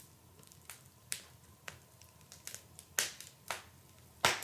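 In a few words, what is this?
crackling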